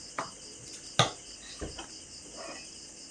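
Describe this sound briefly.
Steel nail nippers snipping toenail edges: sharp, irregularly spaced clicks and small metallic clinks, about a dozen in all.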